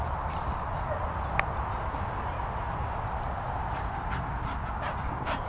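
A dog panting close by as it moves about on grass, over a low rumble of wind on the microphone, with a few light clicks.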